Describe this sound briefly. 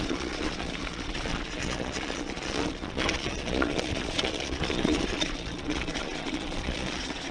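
B'Twin 520 mountain bike riding over a muddy dirt trail: steady tyre rumble on the ground, with frequent small knocks and rattles from the bike over bumps.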